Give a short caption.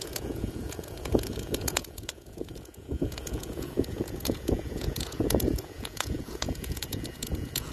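Wood fire crackling, with frequent irregular sharp pops from the burning logs, over a low rumble of wind on the microphone.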